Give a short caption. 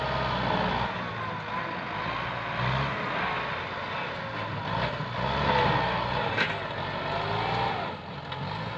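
Kubota tractor's diesel engine working hard as the tractor pushes brush with its front blade, the pitch rising and falling as the revs change under load.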